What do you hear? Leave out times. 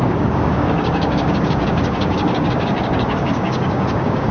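Small dog panting rapidly after exercise, a quick even run of short breaths.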